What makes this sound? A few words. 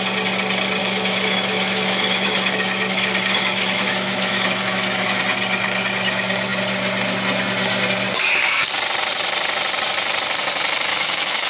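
sewing machine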